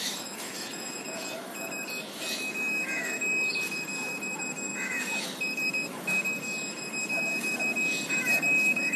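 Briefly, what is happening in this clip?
Satlink WS-6933 satellite finder meter sounding its steady high-pitched beep tone while the dish is aimed, the tone that tells a satellite signal is being received.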